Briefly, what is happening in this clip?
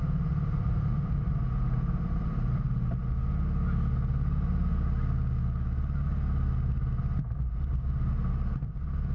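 An engine idling steadily with a loud, even low rumble.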